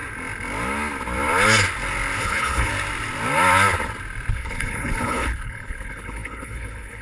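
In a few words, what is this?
dirt bike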